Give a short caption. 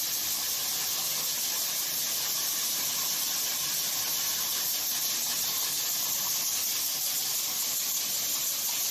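Carbonated-water PET bottle filling line running: a steady, loud hiss and rush of machinery.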